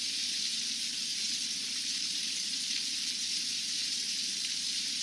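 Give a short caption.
Hard rain falling steadily on open water: a dense, even hiss that holds without a break.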